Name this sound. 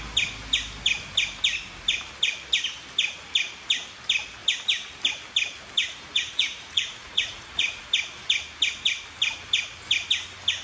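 squirrel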